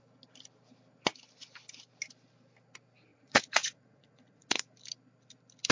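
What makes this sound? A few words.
plastic snapping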